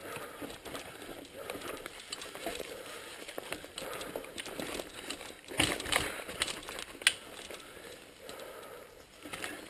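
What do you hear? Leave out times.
Mountain bike riding fast downhill over rocky singletrack: tyres rolling over stones and roots with frequent irregular clatters and knocks from the bike, under a steady rush of noise.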